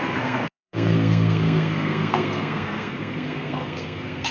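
Road traffic noise from a passing car, then, after a cut, an engine running with a low hum that eases off, and a couple of short metallic clinks.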